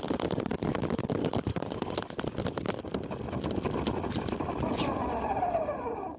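Onboard sound of a Traxxas Rustler RC truck with a brushless motor driving over an icy, snow-covered road: constant rattling and tyre noise, then the motor's whine falling in pitch as the truck slows to a stop near the end.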